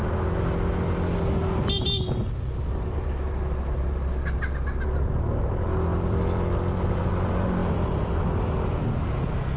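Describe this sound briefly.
Motorcycle running under way through town traffic, with steady engine and road noise and a vehicle horn tooting.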